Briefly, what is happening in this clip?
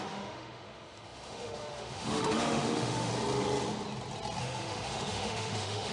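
Monster truck engine revving in repeated bursts.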